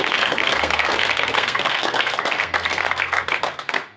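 Audience applauding, the clapping thinning out into a few last claps near the end.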